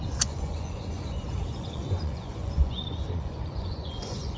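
Outdoor riverbank ambience: a steady low rumbling noise, with one sharp click shortly after the start and a few faint bird chirps near the middle.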